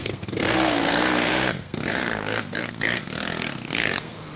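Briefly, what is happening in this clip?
Dirt bike engines running and revving hard in bursts, the pitch rising and falling repeatedly, as the bikes struggle up a slippery muddy climb.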